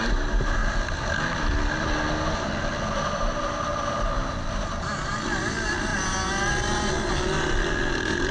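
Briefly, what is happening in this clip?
KTM 250 SX-F four-stroke single-cylinder motocross engine racing on the track, its revs rising and falling over and over as the rider works the throttle and gears, with low thuds underneath.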